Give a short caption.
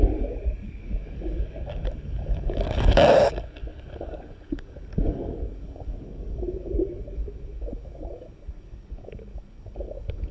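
Muffled water noise picked up by an underwater camera near the surface, with sloshing and gurgling throughout.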